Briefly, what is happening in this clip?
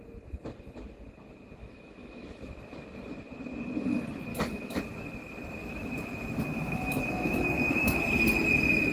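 Stadler FLIRT electric multiple unit (PKP Intercity ED160) pulling in and running past at low speed: wheels rumbling on the rails and growing louder.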